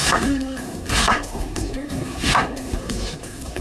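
Kitchen knife chopping cabbage on a cutting board: three separate strokes about a second apart.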